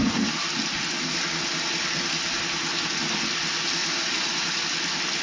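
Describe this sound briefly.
Chopped garlic, basil and parsley sizzling steadily in olive oil in a skillet on low heat.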